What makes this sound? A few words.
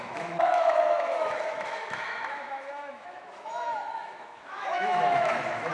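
crowd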